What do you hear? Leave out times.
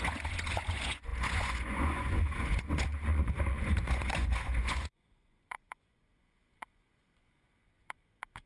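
Water rushing and splashing over a GoPro in its waterproof housing on the tail of a surfing longboard, with a heavy low rumble.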